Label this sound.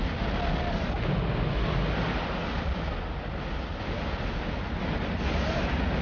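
wind and sea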